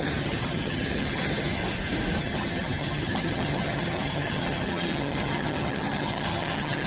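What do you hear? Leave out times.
Loaded freight train of covered hopper wagons rolling past, the wheels clattering over the rail joints in a steady loud rumble.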